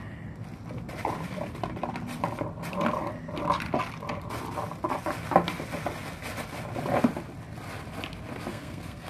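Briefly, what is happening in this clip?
Puppies playing with plastic frisbees and toys on concrete: irregular clatter, knocks and scuffling.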